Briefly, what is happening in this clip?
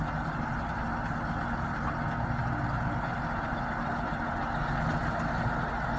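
A truck engine running steadily, with a couple of faint knocks.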